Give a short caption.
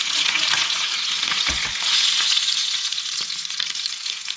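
Sea bass fillet sizzling steadily in hot butter and oil in a ridged grill pan, with a few soft knocks and scrapes of a slotted spatula against the pan as the fillet is lifted.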